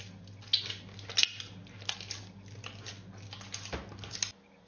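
Wet, sticky high-hydration bread dough squelching as a bare hand squeezes and folds it in a plastic bowl, in irregular squishes and slaps. A steady low hum runs under it and cuts off about four and a half seconds in.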